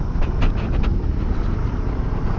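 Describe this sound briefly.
Scooter being ridden over a rough gravel and dirt track: the engine runs steadily under a heavy low rumble of wind on the microphone, with scattered clatters and knocks from the bumpy surface.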